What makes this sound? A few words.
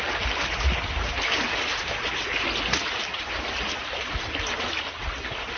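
flowing water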